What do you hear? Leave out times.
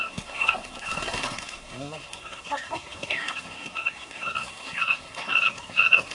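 Coturnix quail chirping and calling in many short, quick notes.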